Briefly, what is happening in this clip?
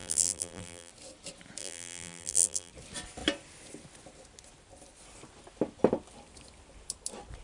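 Nylon cable tie being zipped through its ratchet head in a few short bursts of clicks, with handling knocks.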